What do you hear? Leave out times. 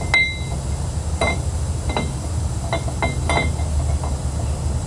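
Irregular metal clinks and light knocks with a brief high ring, as a steel knock-off wire-wheel adapter is handled and fitted over the wheel studs onto the hub.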